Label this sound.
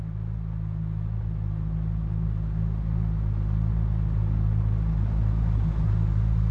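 outboard motor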